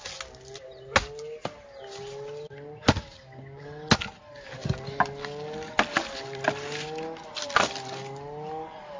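Hatchet chopping branches into firewood: a series of sharp woody chops and cracks, roughly one a second. Cut pieces clatter as they are thrown onto the pile, and a faint wavering pitched sound runs underneath.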